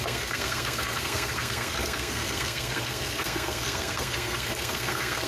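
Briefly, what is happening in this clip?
Chicken karaage deep-frying in a pan of hot oil: a steady sizzle full of small crackles and pops.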